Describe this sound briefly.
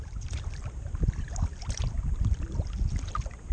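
Kayak paddle strokes: irregular small splashes and drips of water off the paddle blades, over a steady low rumble of wind on the microphone.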